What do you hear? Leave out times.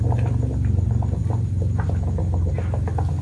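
Sharp pops and small clicks from a wood cooking fire crackling and from chopsticks knocking on the pot and bowl as boiled corn cobs are lifted out, over a low steady rumble.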